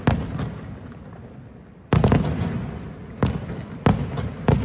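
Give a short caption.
Aerial firework shells bursting overhead: about ten sharp booms in irregular succession, some in quick pairs, each fading away slowly.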